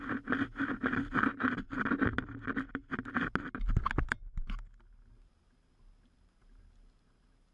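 Knocking and rattling as a cast net is gathered and loaded for a throw from a kayak, its lead weights clacking, for about five seconds. After that only a faint hiss remains.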